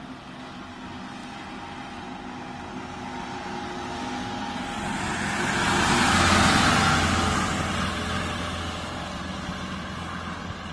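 A small box truck's engine running as the truck drives past on two wheels, growing louder as it approaches, loudest about five and a half to six and a half seconds in, then fading as it pulls away.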